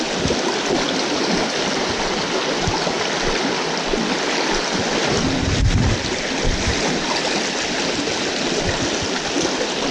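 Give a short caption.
Steady rush of a small creek running high after rain.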